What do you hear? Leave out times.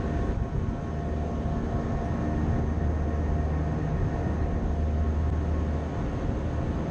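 Machinery running steadily.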